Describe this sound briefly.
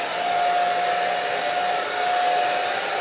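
Handheld hair dryer running.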